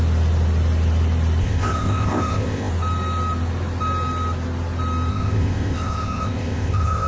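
Backhoe loader's diesel engine running steadily, with its reversing alarm starting a little over one and a half seconds in and beeping about once a second at one pitch. A brief clatter comes just before the first beep.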